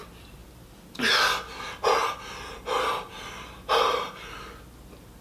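A man's quick, sharp breaths through an open mouth, four of them about a second apart, as the heat of extremely spicy hot chicken burns his mouth.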